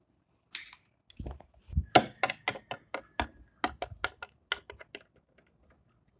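Small plastic toys tapping and clacking on a wooden tabletop: a brief rustle, then a quick run of sharp taps, about four a second, for a few seconds.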